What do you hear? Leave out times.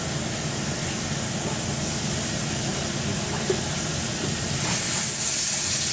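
Hot pork-chop drippings sizzling steadily in a stainless steel skillet under a mound of flour, the first stage of a pan gravy.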